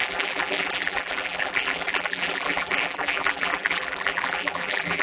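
A small audience applauding: dense, steady clapping from many hands.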